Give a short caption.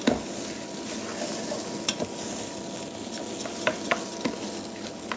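Risotto rice toasting in butter with onion, garlic and mushrooms, sizzling steadily in a stainless steel pot while it is stirred with a wooden spoon. Scattered light taps and scrapes of the spoon against the pot.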